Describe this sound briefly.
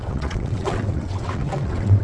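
Wind buffeting the microphone on a small boat out on choppy water, with a steady run of small waves slapping and splashing against the bow.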